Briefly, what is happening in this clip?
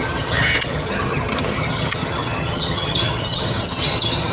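Mallard ducklings peeping.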